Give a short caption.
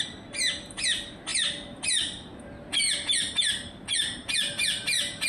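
Rose-ringed parakeets calling.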